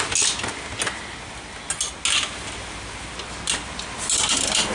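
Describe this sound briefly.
Quick runs of small clicks and scratchy taps from hand work at the edge of a scissor-jack lift's padded top plate.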